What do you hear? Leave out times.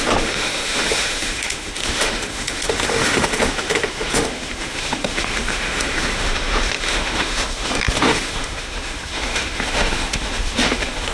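Mountain bike riding over a dry dirt trail: steady tyre noise on the dirt, with frequent sharp clicks and rattles from the bike as it goes over bumps.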